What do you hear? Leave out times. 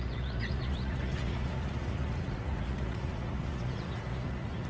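Steady low rumble of open-air background noise by calm water.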